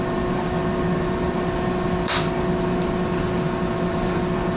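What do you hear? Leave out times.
Steady electrical hum made of several held tones.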